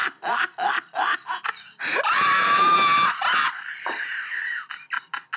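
A person laughing in quick bursts, about four a second, then a long high-pitched scream a little over one and a half seconds in.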